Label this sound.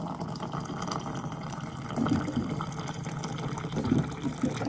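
water dispenser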